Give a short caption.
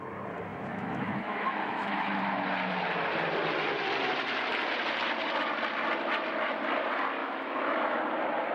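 Formation of four piston-engined WWII fighters flying past, their engines and propellers droning loudly.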